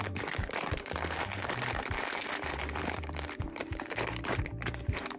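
Silver foil blind-box bag crinkling and rustling in the hands as it is pulled and torn open at its notch, a dense, continuous crackle.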